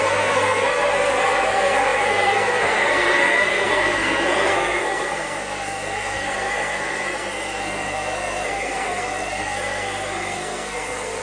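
Eerie soundtrack drone: several sustained tones that slowly waver up and down in pitch over a steady low electrical hum, easing a little about halfway through.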